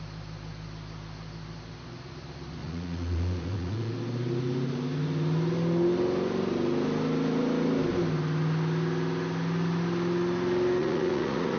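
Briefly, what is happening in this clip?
2009 Dodge Challenger's 5.7-litre V8 through a MagnaFlow Competition Series cat-back exhaust, under load on a chassis dyno.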